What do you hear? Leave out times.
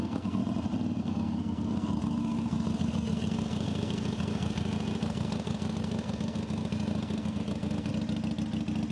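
A 2016 Harley-Davidson Sportster 883 Low's fuel-injected V-twin idling steadily through staggered Vance & Hines exhaust pipes.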